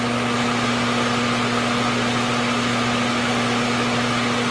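Steady low electrical hum with a light hiss from a CB radio setup, unchanging throughout.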